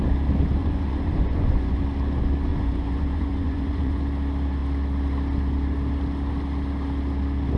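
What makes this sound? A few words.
boat motor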